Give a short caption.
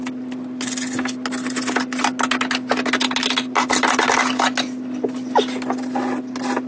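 Wallpaper being scraped off a plaster wall with a hand scraper.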